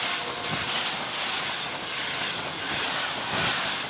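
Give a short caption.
A Pakistan Railways GEU-40 diesel-electric locomotive's horn sounds continuously as the express approaches at speed, growing louder.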